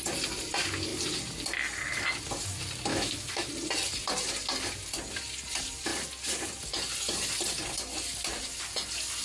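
Garlic and sliced red onion sizzling in oil in a steel wok, stirred with a slotted metal spatula that scrapes and clacks against the pan many times at an irregular pace.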